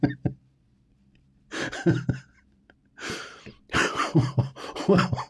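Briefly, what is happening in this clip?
A man laughing in several short bursts, some broken into quick pulses, with breathy exhalations between them.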